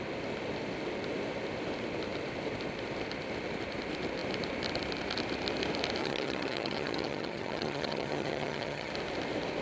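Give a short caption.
Steady rush of wind and road noise heard from a camera mounted on a moving motorcycle, with the motorcycle's engine running beneath it.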